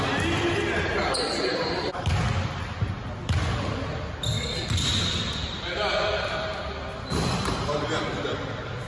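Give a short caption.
Basketball bouncing on a hardwood gym floor in irregular thuds.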